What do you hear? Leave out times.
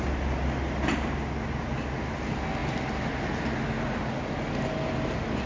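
Diesel engine of JR Kyushu's Aru Ressha, a converted KiHa 47 diesel railcar, idling as the train stands at the platform.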